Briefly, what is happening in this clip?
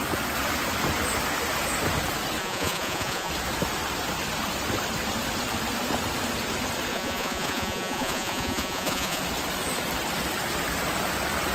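Steady rush of shallow water running over rock, with a few faint short high peeps now and then.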